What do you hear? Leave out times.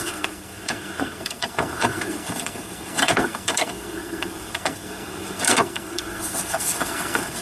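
Irregular clicks, scrapes and rustles of a screwdriver backing a screw out of the plastic dashboard trim of a 2003 Toyota Tacoma, with hands handling the trim panel.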